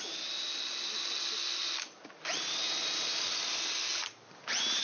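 Cordless drill running in three bursts of about two seconds each, every burst quickly rising in pitch to a steady whine and stopping with a sharp click.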